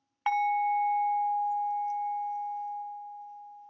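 A single bell-like chime, struck once about half a second in, one clear tone ringing and slowly fading away.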